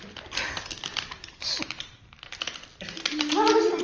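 Tipp-Kick tabletop football game in play: a quick, irregular run of small plastic clicks and taps as the kicker figures are pressed and the little ball is struck and knocked about the tabletop. A voice joins in near the end.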